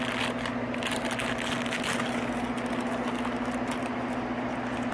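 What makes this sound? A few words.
packaging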